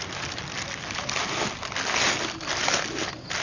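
Clear plastic bag crinkling as it is handled and opened by hand, in irregular rustles.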